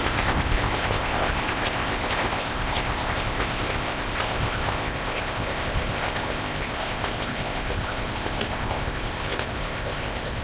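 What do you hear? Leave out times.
Steady rain falling on tree leaves, an even hiss with a few sharper drop ticks here and there.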